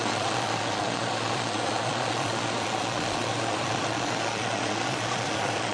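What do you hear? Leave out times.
Steady background hiss with a constant low hum and no distinct events: the room tone or recording noise floor.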